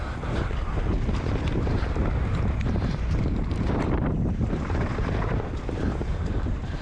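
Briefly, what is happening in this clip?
Wind rushing over the microphone and a mountain bike's tyres rumbling and rattling over a rough, rocky trail on a descent, with scattered knocks.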